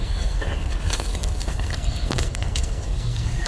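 A steady low rumble with faint scattered clicks, and one sharp click about two seconds in, the loudest thing heard.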